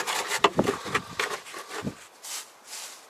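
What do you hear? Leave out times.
Irregular knocks, clicks and rustles of hands working in a truck's engine bay: a plastic funnel being handled and set into the oil filler, with clothing rustle.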